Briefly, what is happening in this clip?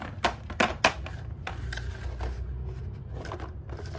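Glass marbles rolling and clattering down a wavy-grooved wooden marble-run track, clicking against the wood and each other.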